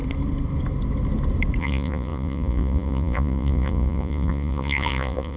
Sopot, Poland, contact with the pier
contact microphones on wooden constructions of pier.
14 August 2014, ~14:00